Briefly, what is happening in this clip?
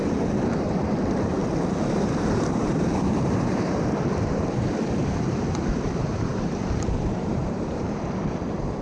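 Wind blowing across the microphone.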